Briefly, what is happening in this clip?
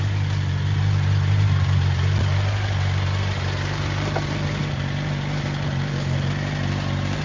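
Motorcycle engine idling steadily, a constant low hum with no revving.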